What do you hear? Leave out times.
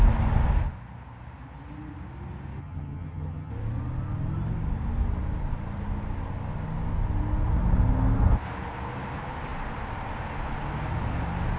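Audi R8 e-tron electric sports car on the move.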